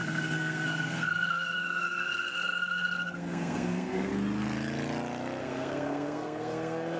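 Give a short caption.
Ford Crown Victoria's V8 with loud exhaust doing a burnout.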